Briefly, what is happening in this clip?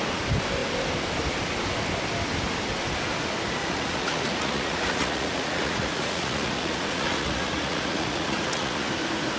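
Steady rushing noise of wind on the microphone.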